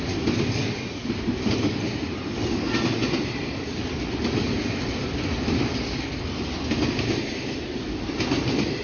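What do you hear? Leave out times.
Freight train cars rolling past: a steady rumble of steel wheels on rail.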